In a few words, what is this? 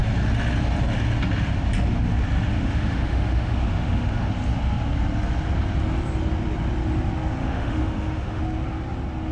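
diesel engine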